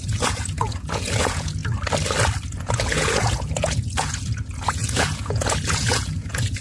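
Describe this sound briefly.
Shallow water splashing and dripping as hands grope through it for fish.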